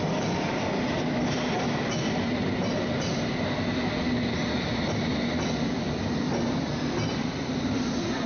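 London Underground S stock train slowing along the platform, its wheels clicking over rail joints every second or so above a steady rumble, with a faint steady high whine.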